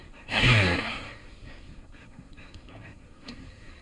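A dog panting, with a heavy, exasperated sigh falling in pitch about half a second in.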